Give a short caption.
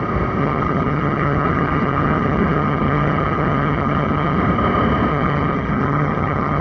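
Motorcycle riding at a steady cruising speed: a continuous engine drone mixed with wind rushing past the rider.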